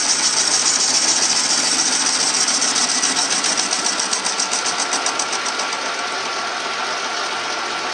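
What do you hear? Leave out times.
Metal lathe taking a cut on a steel part with a carbide insert tool: a steady cutting hiss over the running motor, which bogs a bit under the load because the old motor is wearing out.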